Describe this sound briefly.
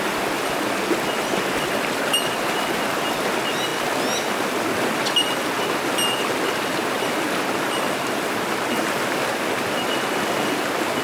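Fast-flowing creek running over rocks as a steady rush of water, with bell miners (bellbirds) giving short, high pinging calls scattered through it.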